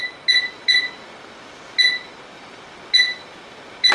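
A Philips Airfryer's touch control panel beeps once for each press of the timer button, about seven short high beeps at uneven spacing, as the cooking time is stepped up. About three and a half seconds in, a short, louder knock comes with one of the beeps.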